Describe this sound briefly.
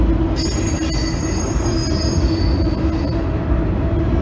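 Freight train of autorack cars rolling steadily past, a continuous rumble of wheels on rail.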